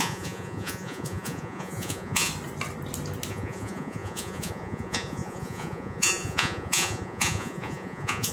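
Spoon stirring a thick semolina-and-curd batter in a ceramic bowl, with irregular clicks and knocks as it strikes the bowl's side, a few louder ones in the later half.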